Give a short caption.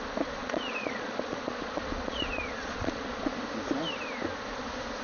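Honey bees buzzing in a steady swarm around an opened hive, with scattered light clicks and knocks of wooden frames being handled.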